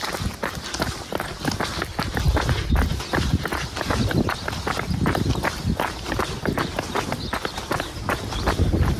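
Footsteps of people running on an asphalt lane, quick regular footfalls, the camera-holder's own steps closest.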